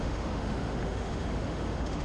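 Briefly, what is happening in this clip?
Steady city street traffic noise, a low rumble of vehicles passing, with a few faint, short high-pitched beeps now and then.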